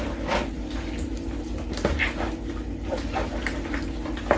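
Hands squishing and turning raw skin-on chicken thighs in their juice and seasoning in a plastic tub: irregular wet squelches and small knocks against the tub, over a steady low hum.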